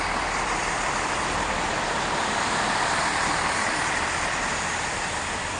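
Push-pull train pulling away with a Class 82 Driving Van Trailer leading and a Class 67 diesel locomotive propelling at the rear: a steady diesel drone under power, mixed with wheel and rail noise. It swells a little as the train draws nearer, then eases slightly near the end.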